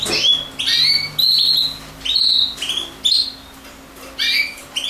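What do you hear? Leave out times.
Linnet × canary hybrid singing.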